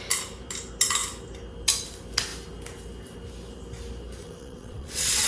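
Dishes and cutlery clinking and clattering, a handful of sharp separate clinks over the first two and a half seconds, then a brief hiss near the end.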